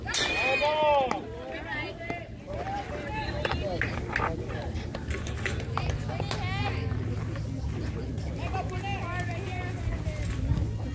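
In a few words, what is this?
softball catch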